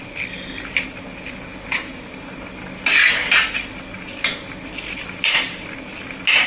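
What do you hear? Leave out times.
Spinach leaves being pressed down into a stainless steel pot of simmering coconut milk, with a scattering of short clinks and scrapes against the pot.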